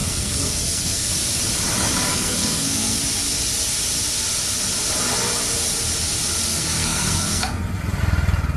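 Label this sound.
hiss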